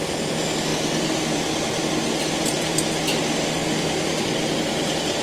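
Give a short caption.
Steady drone of an engine running at a constant speed.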